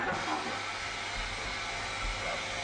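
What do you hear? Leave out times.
Budapest M1 metro train.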